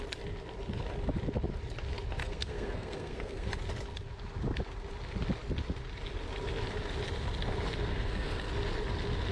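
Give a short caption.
Wind buffeting the microphone over the steady rumble of a titanium gravel bike's 38 mm tubeless tyres rolling on a gravel path, with scattered short clicks and knocks from stones and bumps.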